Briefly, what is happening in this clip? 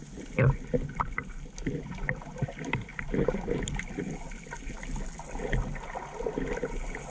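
Underwater sound picked up by a submerged action camera while snorkelling: irregular sharp knocks and gurgles of water against the camera, over a low rushing hiss.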